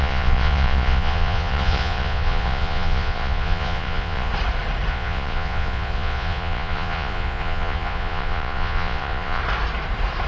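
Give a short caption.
Freight train of covered hopper wagons rolling past, steel wheels clattering over the rail joints in an uneven clickety-clack.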